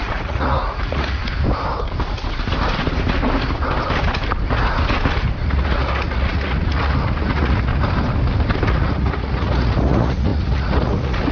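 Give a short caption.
Downhill mountain bike descending at speed over loose gravel and rocky, stone-paved track, heard from an on-bike camera: constant low rumble of wind buffeting and tyre noise, with rapid, irregular clatter and knocks from the bike over rough ground.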